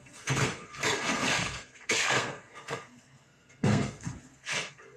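Hands rolling almond paste into a thin finger on a marble worktop and between the palms: a series of short rubbing swishes with brief pauses between them.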